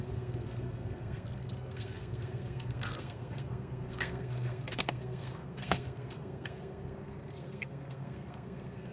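Street background noise: a steady low traffic and engine rumble, with a few short light clicks and taps scattered through the middle.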